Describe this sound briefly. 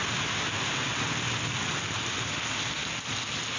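Torrential rain falling steadily onto a flooded street, an even, unbroken hiss of rain pouring into standing water.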